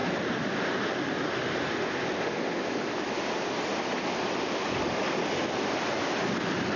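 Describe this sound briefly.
Tornado winds directly overhead: a loud, steady rush of wind with no letup, carrying debris.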